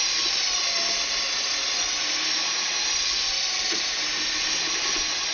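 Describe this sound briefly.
Electric trailer winch motor starts abruptly and runs with a steady whine, winding in its cable under load as it drags a non-running car up onto the trailer.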